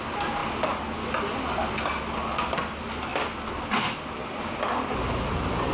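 Stainless steel noodle bowls and a metal serving tray clinking and knocking as dishes are set down on a table, a series of sharp clinks with the loudest about four seconds in. A low steady hum comes in near the end.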